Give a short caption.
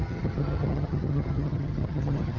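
Racing kart engine at full race pace, its pitch climbing steadily on each straight and dropping back as it brakes for the corners, several times over. Under it runs a steady rush of wind and road noise.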